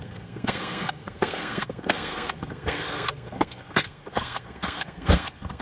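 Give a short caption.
Screws being taken out of the plastic back cover of a Samsung LED TV with an orange-handled screwdriver: irregular clicks, rattles and short scraping bursts over a faint low hum.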